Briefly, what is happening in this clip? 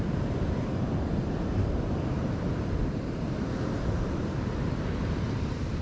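Pacific surf breaking and washing up a sandy beach, with wind buffeting the microphone.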